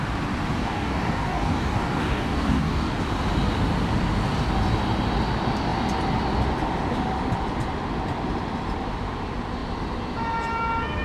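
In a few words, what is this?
fire engine siren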